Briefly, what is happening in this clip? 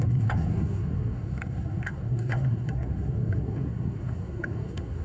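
Irregular small clicks and taps from wires, crimp connectors and copper tubing being handled around an air-conditioner compressor, over a steady low rumble.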